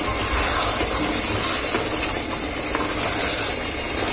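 Thick chicken masala sizzling and bubbling in a steel pot as it is slow-fried down (kosha) and stirred with a wooden spatula, with a few faint knocks of the spatula.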